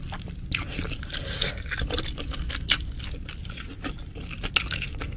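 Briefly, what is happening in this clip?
Close-miked eating sounds: moist chewing and biting of meatballs in spicy broth, with wet liquid sounds and utensil scrapes, and a few louder bursts.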